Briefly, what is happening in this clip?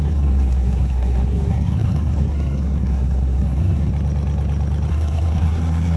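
Off-road rock crawler's engine running at low revs, rising and falling in pitch as the throttle is worked.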